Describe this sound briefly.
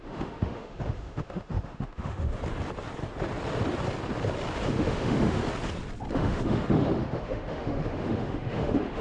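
Wind rushing over the microphone and a snowboard sliding and carving through snow on a downhill run.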